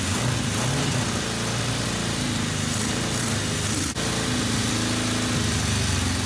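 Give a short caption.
1981 Honda CB750 DOHC's inline-four engine running with a freshly rebuilt top end, the throttle blipped so the revs rise and fall several times.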